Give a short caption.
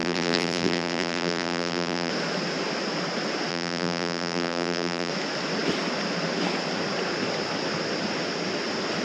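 Creek water flowing steadily over a shallow riffle, an even rushing hiss.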